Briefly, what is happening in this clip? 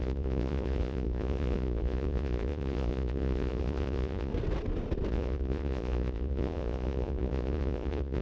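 Steady wind rush buffeting the microphone of a Honda ADV 150 scooter at riding speed, with the scooter's engine and road noise underneath.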